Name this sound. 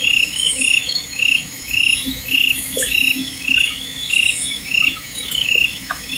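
insect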